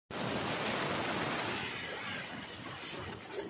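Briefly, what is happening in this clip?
CNC plasma cutting machine's torch arc running on steel plate, arc-marking frame and bracket lines: a loud steady hiss with a high whine over it and crackling throughout.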